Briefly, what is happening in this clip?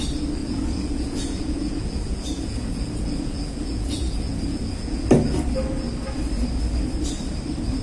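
Steady high insect trill, cricket-like, over a low background hum.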